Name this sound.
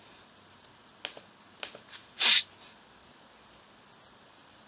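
mouse click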